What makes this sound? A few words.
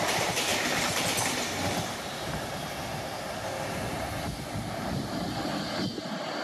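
electric train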